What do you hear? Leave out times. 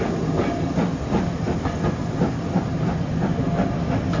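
Steam-hauled passenger train pulling away and gathering speed, heard from an open carriage window: the coaches' wheels clatter rapidly over the rail joints over a steady running rumble, growing louder as the train picks up speed.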